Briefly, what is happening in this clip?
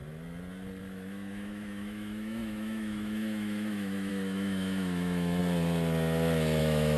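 Suzuki JR50 minibike's small two-stroke engine pulling hard up a sandy hill, its pitch rising slowly and its sound growing steadily louder as it comes closer.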